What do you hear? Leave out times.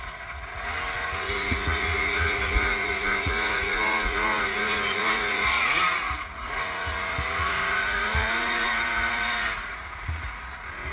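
KTM SX50 two-stroke single-cylinder engine heard from on board, revving up and down again and again as the throttle is opened and closed around the track, with a few sharp drops in revs. Wind rumble and knocks from the bumps on the microphone underneath.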